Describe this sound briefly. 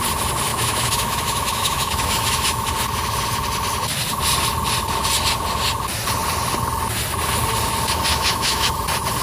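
Gravity-feed airbrush spraying top coat: a hiss of air that swells and eases unevenly as the trigger is worked, over a steady whine.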